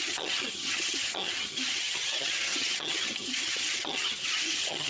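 Beef and chilies sizzling in an iron wok while a metal spatula stir-fries them, scraping and knocking against the wok about once a second over a steady hiss.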